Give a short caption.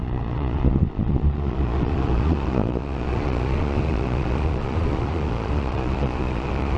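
N700 series Tōkaidō Shinkansen train passing at speed.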